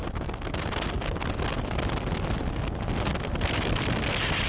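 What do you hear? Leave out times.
Wind rushing over the microphone of a moving BMW F800GS motorcycle, with the bike's running and road noise beneath.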